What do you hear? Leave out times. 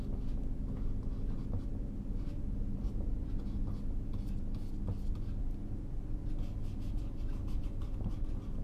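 Paintbrush strokes on a stretched canvas: spells of short, scratchy strokes as oil paint is worked in, over a steady low hum.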